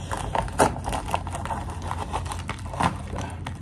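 Plastic bubble-wrap packaging crinkling and rustling as it is pulled open by hand, with a couple of sharper crackles about a second in and near the end.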